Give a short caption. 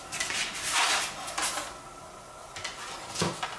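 Thin wood veneer being cut with a hand knife and shifted about on a workbench.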